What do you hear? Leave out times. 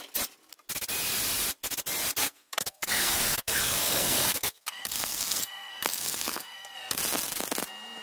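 Wire-feed welder laying plug welds: a crackling hiss that starts and stops in a run of short bursts, as the wrap of 18-gauge sheet steel is welded through drilled holes onto a steel shaft.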